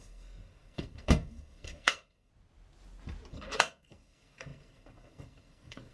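Knocks and thumps of a Westerbeke generator's sound-enclosure cover panel being put back in place and handled, two loud knocks a little under a second apart about one and a half seconds in and another about three and a half seconds in. The generator itself is not running.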